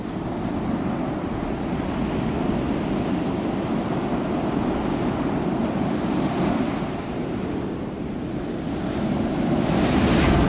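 A steady rushing noise like wind or surf, with a swift whoosh about ten seconds in.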